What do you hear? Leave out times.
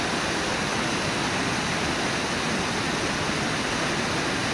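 Brooks River water pouring over Brooks Falls: a steady, even rushing of falling water.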